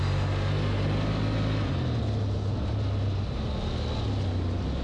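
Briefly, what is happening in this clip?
Polaris ATV engine pulling away.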